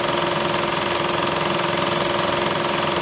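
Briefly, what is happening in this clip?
Steady machine-like running noise: a constant hum over a broad hiss, unchanging in level and pitch.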